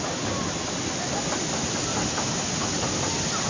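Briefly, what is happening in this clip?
Steady rush of falling water from a large cascade fountain, slowly getting louder.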